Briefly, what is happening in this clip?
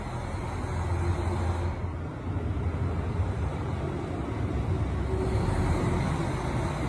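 KiHa 261 series diesel multiple unit pulling out and rolling past.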